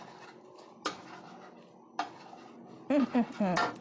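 Wooden spatula knocking and scraping in a wok, three sharp knocks about a second apart. Near the end, a short, loud pitched vocal sound.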